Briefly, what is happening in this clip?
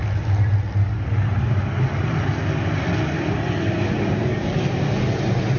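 A pack of IMCA Modified dirt-track race cars with V8 engines running together on the track.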